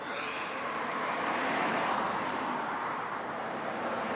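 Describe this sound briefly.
Road traffic passing: two broad swells of tyre and engine noise without a clear engine note.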